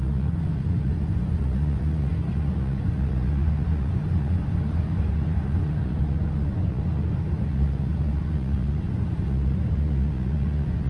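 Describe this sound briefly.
Inside a KiHa 47 diesel railcar under way: its original DMF15HSA horizontal six-cylinder diesel engine running steadily, a low, even drone.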